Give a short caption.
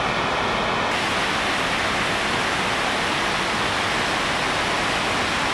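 Mountain waterfall and its rocky cascading stream: a loud, steady rush of water.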